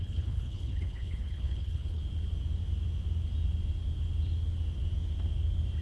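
Insects shrilling in one steady high note over a constant low rumble, with a few short clicks near the end.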